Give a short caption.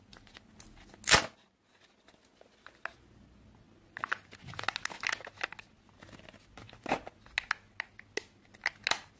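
Kinder Joy egg foil wrappers and paper being crinkled and torn by hand, in irregular bursts with pauses between. Several separate sharp clicks are mixed in.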